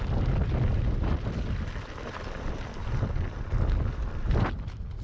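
Wind buffeting the microphone over the rumble of a KingSong S22 electric unicycle riding a dirt trail, with a knock a little before the end. No suspension squeak stands out; the rider finds the squeaks he was trying to record did not come through.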